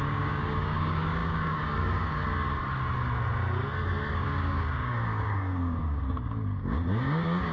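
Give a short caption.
2001 Polaris RMK 700 snowmobile's two-stroke engine, which has no power valves, running hard under throttle, its pitch wavering up and down.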